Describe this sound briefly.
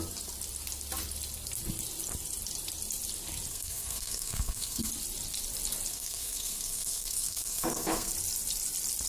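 Butter sizzling and crackling softly in a nonstick frying pan.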